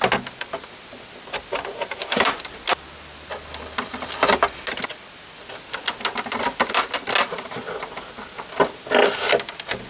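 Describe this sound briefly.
Light, irregular clicks, taps and short scrapes of small parts being handled with tweezers: painted knobs on screws being set into a styrofoam block.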